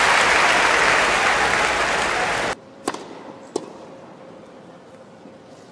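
A crowd applauding and cheering, which cuts off abruptly about two and a half seconds in. It gives way to a much quieter tennis rally: a few sharp racket strikes on the ball, well spaced, over a low hush.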